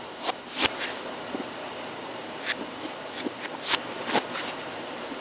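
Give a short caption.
Scattered footsteps and stomps on a floor.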